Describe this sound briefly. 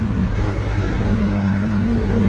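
Racing sedan's engine heard from inside the cockpit under hard driving. Its pitch climbs and drops with shifts and corners.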